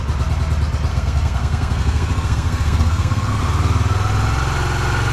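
Yamaha YBR125's air-cooled single-cylinder four-stroke engine idling fast on the choke just after a cold start, warming up. The revs creep up about three to four seconds in.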